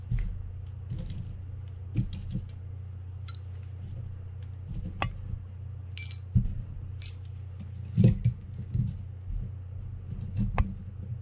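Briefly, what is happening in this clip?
Small steel fishing-reel parts (the level-wind worm-gear shaft, pawl and pins) clinking and tapping as they are handled and set down, a scatter of light metallic clicks at irregular intervals. A steady low hum runs underneath.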